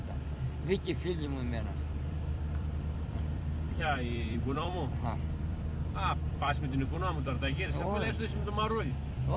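Steady low hum of a car's engine and tyres heard from inside the moving car, with a man's voice talking over it in stretches.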